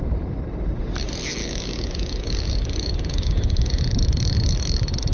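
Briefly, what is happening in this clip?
Wind on the microphone throughout.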